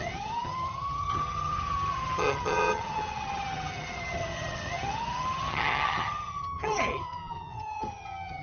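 Ambulance siren wailing: a slow falling tone that sweeps quickly back up, repeating about every four and a half seconds. A short run of beeps about two and a half seconds in sits on top of it.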